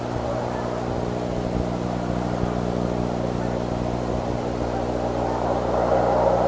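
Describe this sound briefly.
Steady low hum with a rushing background noise from an outdoor nest-cam microphone.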